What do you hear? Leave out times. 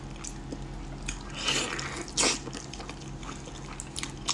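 A person biting and chewing braised pork trotters, with irregular bursts of mouth noises and small clicks, over a steady low hum.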